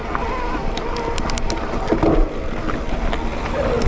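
Mountain bike ridden over a wet trail: tyre and riding noise with rattles from the bike, a cluster of sharp clicks about a second in, and wind buffeting the microphone near the end.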